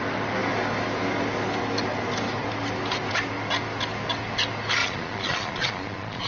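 Steady rasping, scraping noise of cement being worked around a PVC pipe, with irregular sharp clicks and taps, a few a second, from about two seconds in.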